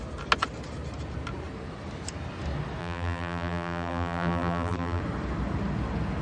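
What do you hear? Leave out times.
Steady low rumble of a car heard from inside the cabin.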